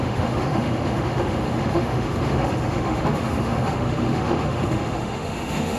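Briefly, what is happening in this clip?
Machine-driven drill bit boring holes through an aluminum plate, with the drive running steadily and chips being cut.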